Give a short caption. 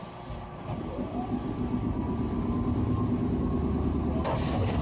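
Electric train standing at a station platform.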